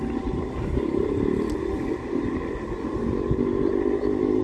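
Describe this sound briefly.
Engine running with a steady low rumble.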